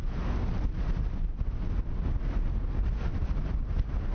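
Strong wind buffeting the microphone: a loud, continuous low rumble that rises and falls with the gusts.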